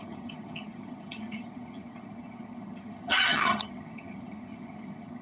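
A puppy scratching and digging at a padded pet bed, with faint scattered scratching ticks. About three and a half seconds in, it gives one short, harsh bark-like yelp, the loudest sound here.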